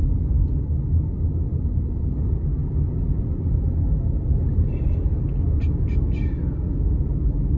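Low, steady rumble of a car's engine and tyres heard from inside the cabin while driving slowly, with a few brief high hissy sounds about four and a half to five and a half seconds in.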